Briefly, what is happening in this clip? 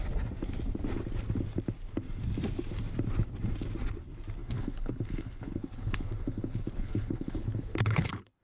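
Mountain bike jolting over a rough dirt trail.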